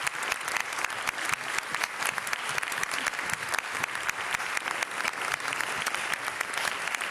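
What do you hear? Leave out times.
Large audience breaking suddenly into loud, sustained applause, many hands clapping together in a dense, steady patter.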